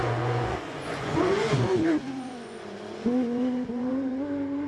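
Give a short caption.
Porsche 911 GT3 RS rally car's flat-six engine at high revs, the pitch rising and falling with throttle and gear changes.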